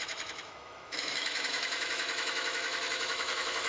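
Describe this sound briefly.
Wood lathe spinning an epoxy-resin-and-hardwood bowl blank at about 900 rpm while a negative rake carbide scraper cuts its face, a continuous rough cutting noise over the lathe's running hum.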